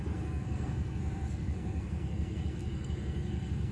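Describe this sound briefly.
Steady low engine rumble aboard a car ferry.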